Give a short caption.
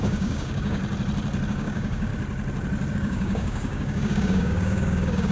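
Small outboard motor running steadily at low trolling speed.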